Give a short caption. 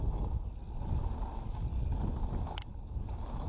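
Mountain bike descending a rocky dirt trail: a steady low rumble of wind buffeting the camera microphone and tyres rolling over dirt and rock, with scattered knocks and rattles from the bike over rough ground.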